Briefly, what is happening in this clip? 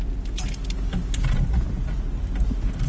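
Inside a police patrol car: a steady low hum from the car, with a run of sharp clicks, knocks and clatter as gear is handled at the gun mount between the front seats.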